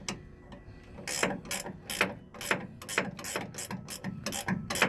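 Ratcheting wrench clicking in short quick strokes as it tightens the nut on a bronze seacock. It starts about a second in and goes at about four or five clicks a second.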